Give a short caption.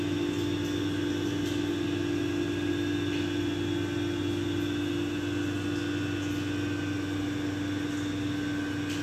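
Steady machine hum, like a motor or appliance running, with a constant low drone and fainter high whines, and a few faint clicks.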